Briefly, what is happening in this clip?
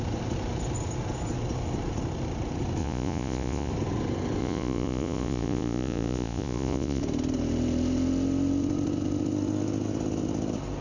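Dirt bike engine revving up and easing off over and over under way on a trail, its pitch rising and falling with the throttle.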